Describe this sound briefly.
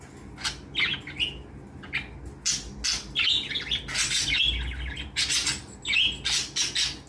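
Pet budgerigars chirping.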